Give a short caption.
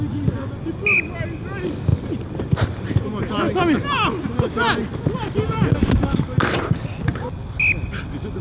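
Shouts of players and coaches across an open pitch, with sharp thuds of footballs being kicked.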